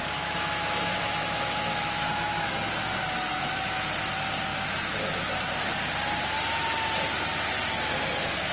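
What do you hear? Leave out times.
Massey Ferguson 385 tractor's diesel engine running steadily under heavy load as it hauls a loaded trolley with its front wheels raised, a thin whine wavering slightly in pitch above the drone.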